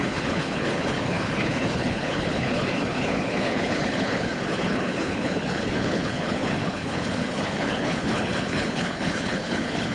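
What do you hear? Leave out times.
Empty log flatcars of a freight train rolling past, their wheels clacking over the rail joints with a dense rattling rumble.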